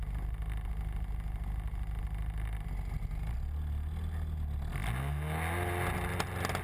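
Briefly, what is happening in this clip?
Turbocharged Arctic Cat Z1 snowmobile's four-stroke three-cylinder engine idling with a steady low rumble.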